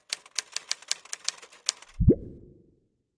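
Typewriter keys clacking rapidly, about five strokes a second for just over two seconds, then one loud low thud.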